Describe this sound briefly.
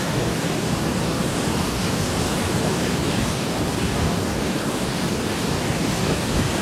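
Heavy rain pouring down in strong gusting wind, a steady even hiss with no break.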